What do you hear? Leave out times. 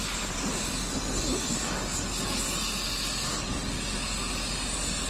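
Oxy-fuel cutting torch running steadily, a continuous hissing roar as it cuts scrap metal.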